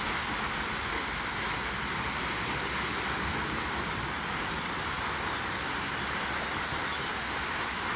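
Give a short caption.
Steady road-traffic noise.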